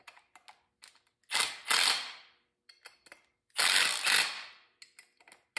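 Cordless drill driving 10-24 bolts into a Polar-style secondary clutch, twice giving a short ratcheting clatter of about a second, the sound that tells each bolt has bottomed out. Light clicks of handling come between the bursts.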